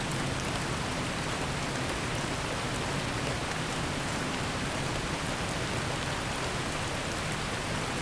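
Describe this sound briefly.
Steady recorded rain, an even hiss with faint patter of drops, over a steady low drone.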